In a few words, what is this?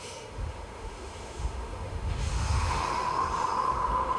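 level crossing bell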